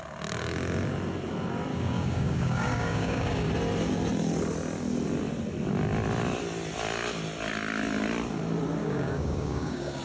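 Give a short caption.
Several sport motorcycles revving and accelerating as they ride closer.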